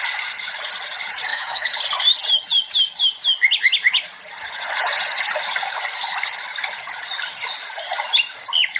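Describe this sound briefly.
Songbirds singing.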